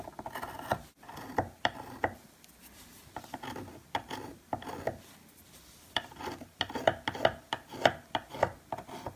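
Small engraving tool scraping out the carved hollows of a stripped wooden furniture panel: quiet, irregular short scratches and clicks, coming more often in the second half.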